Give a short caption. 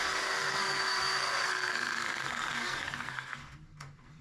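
Powered pipe press tool running a press cycle on a multilayer composite pipe fitting.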